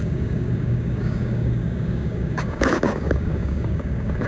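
Steady low mechanical hum throughout, with a few short clicks and scrapes about three seconds in as fingers pick a small spring out of the oil in the oil pan.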